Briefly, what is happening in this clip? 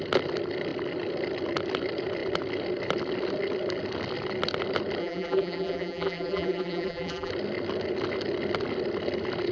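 Mountain bike ridden over a bumpy dirt track: steady rolling noise from the knobby tyres, with frequent small clicks and rattles from the bike over the bumps.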